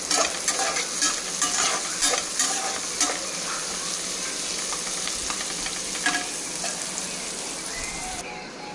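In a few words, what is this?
frying food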